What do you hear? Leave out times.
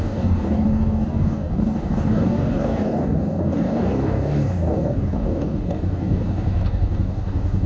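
Motorcycle engine idling steadily close by.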